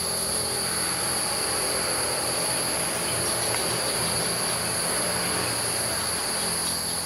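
A chorus of insects: a steady, high-pitched drone, with a faint pulse repeating about once a second.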